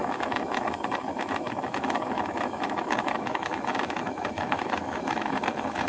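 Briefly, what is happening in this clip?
Gas torch flame burning steadily under a mesh trivet with an even, rushing hiss. It is firing transparent enamel on copper past the glossy stage, held on to burn off the oxides under the glass.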